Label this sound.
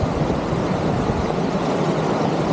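waterfall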